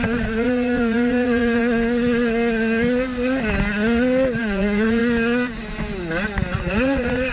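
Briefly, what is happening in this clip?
Motocross bike engine at race pace, heard close up from the rider's own bike, its pitch rising and falling with the throttle through the corners and straights.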